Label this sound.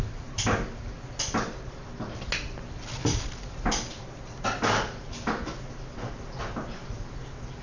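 plate handling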